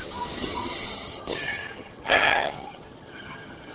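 A man's heavy breath out, a hissing exhale of a little over a second, then a shorter, softer breath about a second later.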